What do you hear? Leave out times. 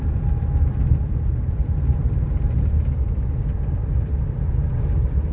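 Campervan cabin noise while driving: engine and road rumble heard from inside the van. It starts as a quiet low hum.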